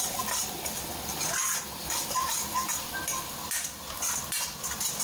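Metal spatula scraping and stirring chopped garlic and ginger around a hot wok in quick, irregular strokes, over a light sizzle of frying in oil.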